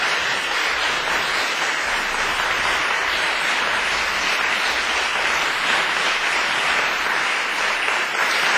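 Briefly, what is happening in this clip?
Audience applauding. The clapping starts suddenly out of silence and keeps up steadily.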